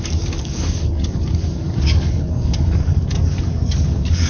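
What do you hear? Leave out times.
Toyota Corolla cabin noise while driving slowly: a steady low engine and road rumble, with a few brief rustles.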